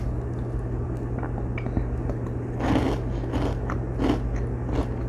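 Chewing and crunching a mouthful of Kinder Joy chocolate cream with crispy wafer balls, soft crackles throughout and louder crunches about two and a half and three and a half seconds in.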